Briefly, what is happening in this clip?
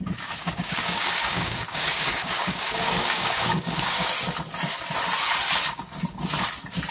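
Handheld garment steamer hissing against a fabric curtain panel, steaming out a crease; the steam comes in uneven surges.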